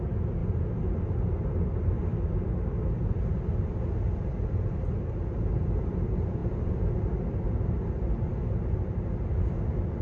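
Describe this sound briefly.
Steady low rumble of tyre and road noise from inside a moving car, with a fainter hiss above it that shifts a little a few times.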